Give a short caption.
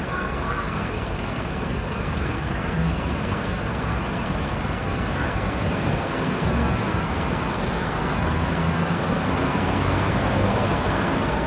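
A heavy vehicle running in street traffic, with a low steady hum.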